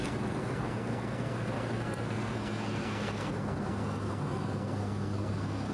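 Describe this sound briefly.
Road traffic: an Isuzu FVR box truck's diesel engine running with a steady low drone as it comes along the road, mixed with motor scooters passing.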